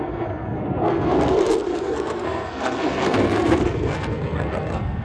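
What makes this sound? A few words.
aircraft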